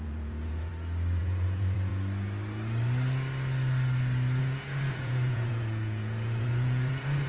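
1999 Saturn SL2's 1.9-litre twin-cam inline-four engine revved up over about two seconds and held at around 4,000 rpm, heard from inside the car. The engine note wavers slightly and dips briefly twice in the second half.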